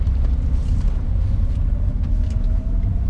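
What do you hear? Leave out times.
Renault Clio 1.6-litre 8-valve four-cylinder engine heard from inside the cabin, pulling away in first gear: a steady low rumble with a faint whine that rises slowly in pitch as the revs climb.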